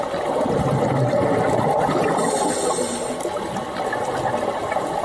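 Underwater sound of a scuba diver breathing through a regulator: a bubbling, gurgling exhalation noise, with a hissing inhalation for about a second around the middle.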